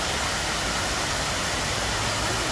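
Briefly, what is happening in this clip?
Rocky cascade waterfall: water spilling down several tiers of stone into a pool, making a steady, even rush.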